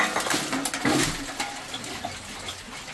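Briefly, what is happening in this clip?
Granddaughter clock with a 1973 SBS Feinmechanik black-forest movement striking the hour.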